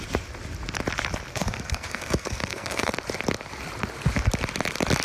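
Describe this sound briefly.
Rain and wind on the microphone over moving floodwater.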